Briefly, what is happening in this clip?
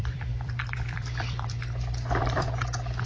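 A cat eating from a ceramic dish: soft, irregular chewing and licking clicks, over a steady low hum.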